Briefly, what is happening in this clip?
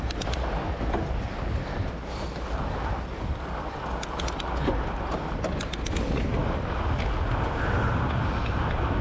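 Fat bike (2018 Salsa Mukluk Carbon) riding on a groomed snow trail: steady tyre and drivetrain noise with scattered rattles and clicks.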